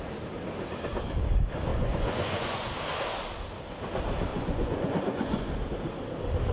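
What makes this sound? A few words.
freight train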